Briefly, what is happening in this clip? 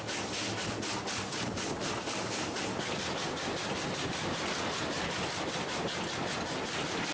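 Nevada Northern steam locomotive No. 40, a Baldwin 4-6-0, working along the track under steam.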